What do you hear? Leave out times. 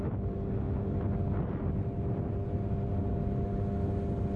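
Outboard motor running steadily, pushing an inflatable boat across the water.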